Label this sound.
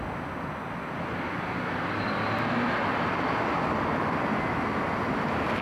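car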